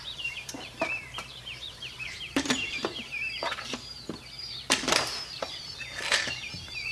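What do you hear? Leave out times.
Instant Pot lid being set onto the pot and twisted shut, with a series of sharp clacks and knocks of plastic on metal. A bird chirps over and over throughout.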